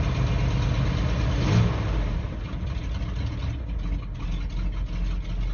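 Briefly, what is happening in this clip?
A 1965 Ford F-250's 352 V8 idling steadily as it warms up after a cold start in sub-zero cold, heard from inside the cab.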